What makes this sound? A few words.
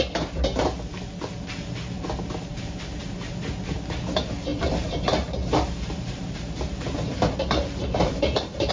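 wok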